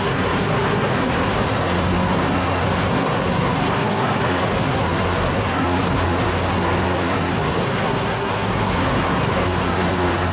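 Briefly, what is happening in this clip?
A John Deere L100 lawn tractor's Briggs & Stratton engine running steadily.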